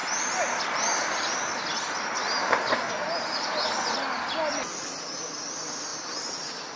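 Many small birds chirping, a dense stream of short, high, overlapping chirps over a steady background hiss.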